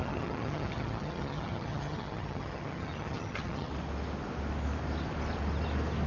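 Outdoor railway station ambience: a steady low hum that grows stronger about two-thirds of the way in, with a few faint bird chirps and a single light clank about halfway through.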